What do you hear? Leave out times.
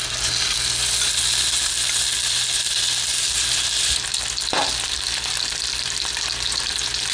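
Bacon slices frying in a nonstick saucepan: a steady sizzle with scattered sharp clicks of tongs against the pan.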